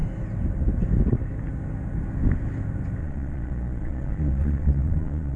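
Fishing boat's engine running steadily: a low rumble with a faint hum, and a few light knocks.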